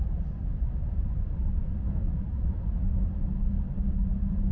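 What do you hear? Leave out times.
Running noise of a Keihan limited express heard from inside the car: a steady low rumble of wheels on rail.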